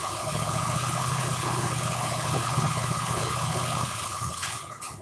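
Cub Cadet riding mower's engine running steadily, then shut off about four seconds in and winding down to a stop.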